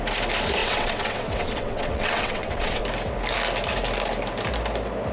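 Parchment paper crinkling and rustling in three or four short bursts as it is handled, carrying a raw meatloaf, over a steady low hum.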